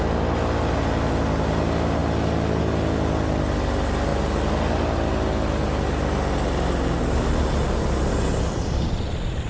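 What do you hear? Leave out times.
Paramotor's two-stroke engine and propeller running steadily in flight, heard close up from the pilot's seat.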